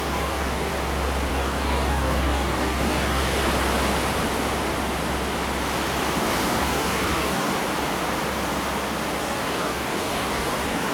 sound of the waves, At the seaside, Standing on the rocky shore
Zoom H2n MS+XY